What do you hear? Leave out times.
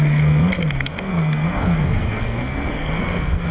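Stand-up jet ski engine revving up and down several times as it gets under way.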